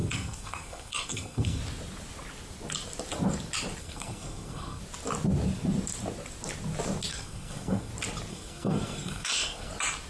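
Close-up wet chewing and lip-smacking of a person eating fufu and okra soup with her fingers. Irregular clicks and smacks, a louder pair about nine and a half seconds in.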